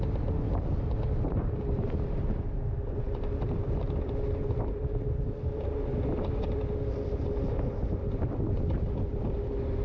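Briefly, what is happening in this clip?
ONYX RCR electric moped's motor whining steadily while riding, its pitch drifting gently up and down with speed, under heavy wind rumble on the microphone.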